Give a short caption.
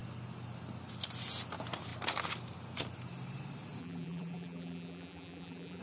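Steady low hum of an idling motor-vehicle engine.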